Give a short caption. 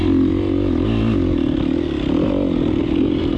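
Single-cylinder four-stroke engine of a 2013 KTM 250 XC-F dirt bike running hard, its revs rising and falling continuously with the throttle, with a few brief knocks.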